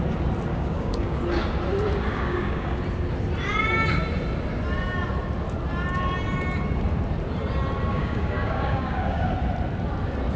neoscenes: uni quad with ravens